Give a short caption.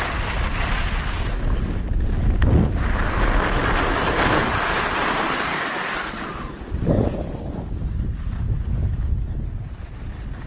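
Wind buffeting the camera microphone during a fast ski descent, a constant low rumble.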